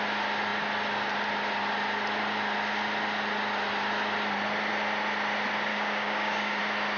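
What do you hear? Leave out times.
A machine's engine running steadily: a constant drone with a strong, even hum and no change in speed.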